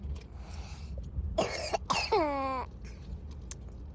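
A person coughing twice, sharply, about one and a half seconds in, the second cough trailing off into a voiced sound. Under it runs the low, steady road rumble inside a moving car.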